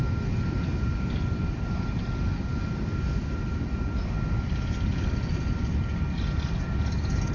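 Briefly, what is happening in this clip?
Coal train of hopper cars rolling past, a steady rumble of wheels on rail with a thin steady high tone held above it.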